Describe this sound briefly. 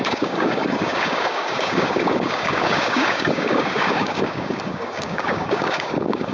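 Wind buffeting the microphone over a steady rush of water, with irregular splashes and slaps as choppy waves hit the hull of a kayak under sail.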